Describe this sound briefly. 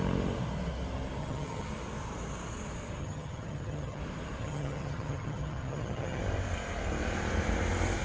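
Diesel city bus engines running in a bus terminal, with a low rumble throughout.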